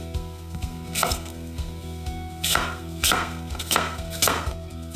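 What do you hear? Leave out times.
Kitchen knife chopping an apple into chunks on a wooden cutting board.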